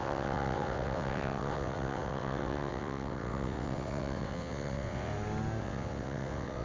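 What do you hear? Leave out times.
A stream of vintage two-stroke scooters climbing a steep hill one after another, several engines running under load at once as they pass close by, their pitches rising and falling.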